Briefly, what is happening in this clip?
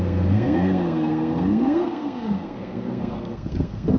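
Lamborghini Murciélago's V12 engine revving as the car moves off at low speed.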